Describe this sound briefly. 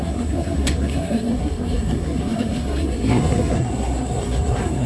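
Factory machinery running.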